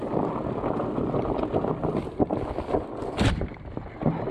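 Fat bike rolling down a dirt forest singletrack: tyre rumble with the bike rattling over bumps and roots, a sharp knock about three and a half seconds in, and the noise dropping off near the end.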